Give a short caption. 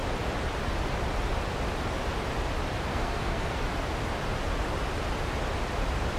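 Waterfall: falling water rushing steadily, with no change in level.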